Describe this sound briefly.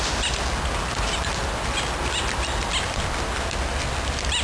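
Two cocker spaniels running and playing on a forest floor, their paws snapping and rustling dry twigs and needles in a scatter of irregular crackles.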